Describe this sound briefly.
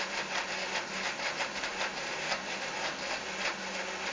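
Countertop blender switching on and running steadily at high speed, puréeing cooked carrot, onion and nuts with a little water into a thick, rather dry paste.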